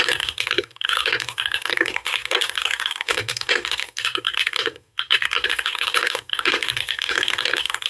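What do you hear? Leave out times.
Continuous typing on a RAMA M65-B mechanical keyboard with stock Emogogo linear switches, a brass plate with silicone dampening, and GMK Serika 2 ABS keycaps.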